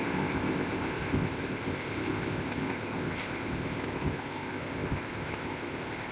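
A steady low hum and rumble, like a motor running, that holds even throughout with no distinct events.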